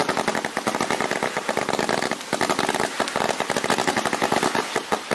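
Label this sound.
fireworks cake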